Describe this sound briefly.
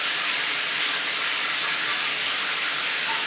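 Shower running: a steady, unchanging hiss of falling water spray.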